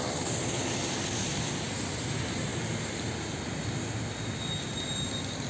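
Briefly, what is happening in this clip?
Steady rush of a flooded street: floodwater running along the kerb and pouring into a storm drain, with vehicles driving through the standing water.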